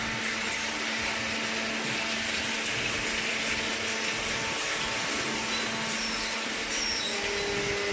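Steady machinery drone: a constant motor hum under a broad rushing noise, with a second steady tone joining briefly near the end.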